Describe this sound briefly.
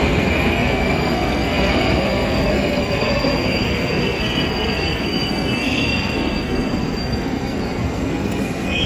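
81-775/776/777 'Moskva-2020' metro train pulling into a station and slowing down.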